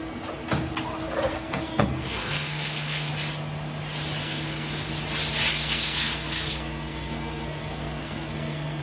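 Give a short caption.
Mazak SQT 100 M CNC lathe running with no workpiece.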